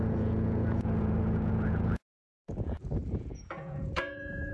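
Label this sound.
car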